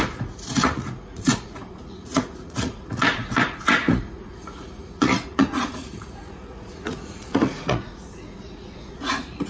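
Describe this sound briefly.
Kitchen knife chopping an onion on a cutting board: irregular sharp knocks of the blade on the board.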